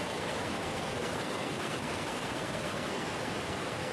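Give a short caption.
Steady rushing of an 85 m waterfall and its stream, an even noise that slowly grows quieter and duller.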